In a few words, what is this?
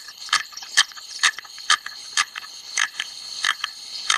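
frog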